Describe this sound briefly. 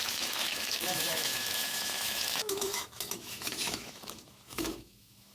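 Battered ash gourd leaf fritters frying in hot oil in a wok, sizzling loudly, with a metal spatula scraping and turning them.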